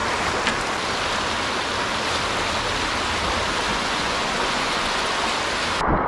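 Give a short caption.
Rushing river whitewater with wind buffeting the microphone, a steady hiss of moving water.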